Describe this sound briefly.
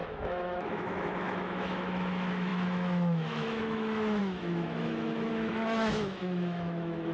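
Ferrari 360 Challenge Stradale V8 engines accelerating hard through the gears. The pitch climbs and drops abruptly again and again at the upshifts, with sharp cracks at several of the shifts.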